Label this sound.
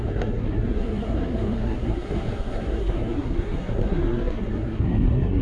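wind noise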